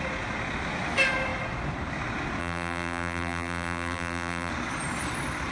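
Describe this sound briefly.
Fire engine's diesel engine running as the rig pulls out of the station, a steady rumble under traffic noise, with a few short hissing bursts and brief sharp sounds along the way.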